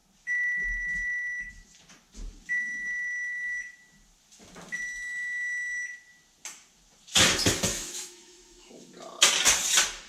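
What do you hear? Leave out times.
Electric range's timer alert.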